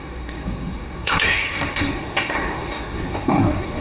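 Snooker balls clicking as a shot is played. The sharpest, loudest click comes a little over a second in, followed by a few lighter knocks.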